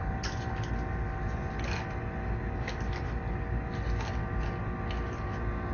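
Scattered light clicks and taps as a cocktail garnish of an orange slice and cherries on a pick is fitted onto the rim of a glass, over a steady background hum.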